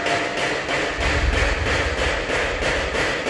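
Rapid, regular knocking, about three knocks a second, over a steady hiss.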